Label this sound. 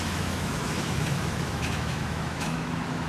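sports car engine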